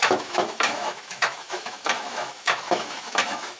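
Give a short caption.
Wooden piston box bellows being handled.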